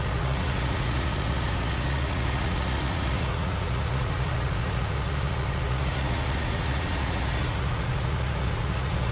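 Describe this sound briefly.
Old tractor's diesel engine running steadily under load while pulling a stubble plough, heard from the driver's seat.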